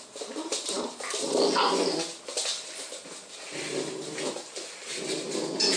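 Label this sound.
dog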